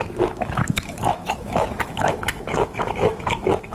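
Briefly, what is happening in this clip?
Close-miked chewing of pressed boiled pork slices and seasoned dried radish strips: continuous wet smacking and crunching bites, with no words.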